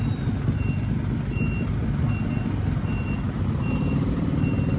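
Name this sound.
truck beeper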